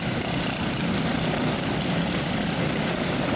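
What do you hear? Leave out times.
A pack of dirt-track go-karts with small single-cylinder four-stroke engines running together as the field comes round on a restart. The engines blend into one steady drone in which no single engine stands out.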